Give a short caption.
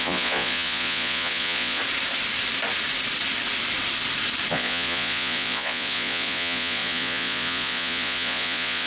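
Chicken, potatoes and onions sizzling steadily in a frying pan, with scattered small pops.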